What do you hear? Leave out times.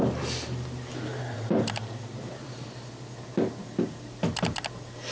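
A few separate sharp clicks and knocks over a low steady hum.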